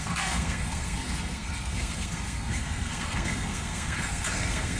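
Freight train of railway tank cars rolling along the track: a steady low rumble of wheels on rails, with one short sharp clack about half a second in.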